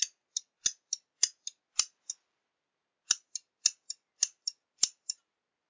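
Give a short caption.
Vintage Mikov steel fabric shears, freshly de-rusted, oiled and sharpened, worked open and shut.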